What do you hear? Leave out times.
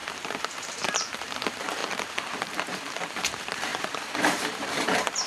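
Steady rain falling on wet paving and roofs, with many sharp individual drips.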